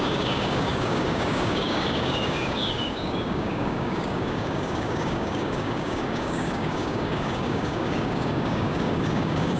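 Steady rushing woodland background noise with faint bird chirps in the first three seconds and a few short high calls later.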